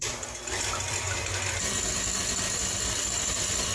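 KitchenAid tilt-head stand mixer switched on just after the start, its motor running and the wire whisk beating egg whites in a steel bowl. About two seconds in it steps up to a higher speed with a steadier hum, whipping the whites toward soft peaks.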